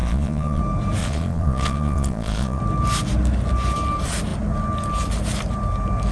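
A vehicle's backup alarm beeping at one steady pitch about once a second, over a continuous low engine rumble.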